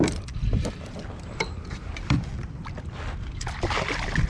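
Sharp knocks of gear against a plastic fishing kayak's hull while a bass is played beside the boat, then splashing near the end as a landing net is dipped under the fish.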